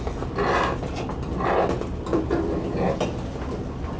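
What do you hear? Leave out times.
Metal utensils scraping and clinking against a skillet of eggs and a large steel stockpot of sausage gravy as both are stirred, in short irregular strokes.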